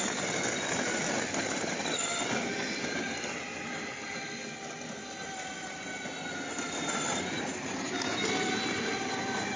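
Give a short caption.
Kid Trax Dodge Viper ride-on toy car running on a 12-volt battery upgrade: its electric drive motors whine, the pitch rising and falling several times as it speeds up and slows, over the steady rolling noise of hard plastic wheels on asphalt.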